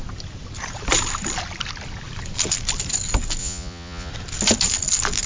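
A striped bass thrashing and splashing as it is lifted by hand over the side of a boat: a few short splashy, rattling bursts over a low rumble.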